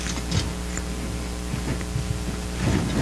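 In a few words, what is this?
room tone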